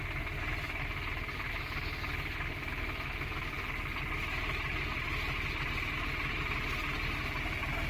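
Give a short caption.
Swaraj 744 XT tractor's three-cylinder diesel engine running steadily, with no change in speed.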